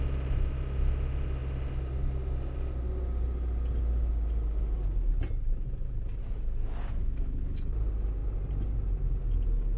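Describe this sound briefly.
The 2.0-litre turbodiesel engine of a 1993 Iveco Turbo Daily truck running under load while driving, heard from inside the cab.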